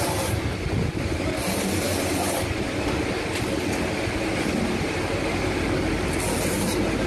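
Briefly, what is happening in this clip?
Steady low rumbling background noise.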